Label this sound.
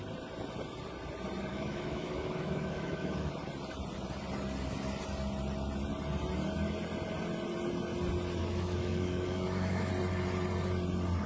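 boat engine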